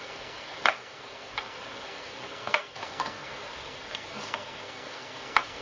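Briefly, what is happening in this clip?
Makeup products being handled and set down, making about eight sharp clicks and taps at uneven intervals over a steady background hiss.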